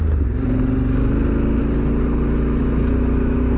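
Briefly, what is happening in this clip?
Yamaha Ténéré 700's parallel-twin engine running as the motorcycle rides a loose gravel road.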